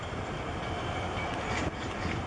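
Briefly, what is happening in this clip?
Steady, loud diesel engine rumble with a dense rattle from a large container ship and the harbour tug working beside its hull.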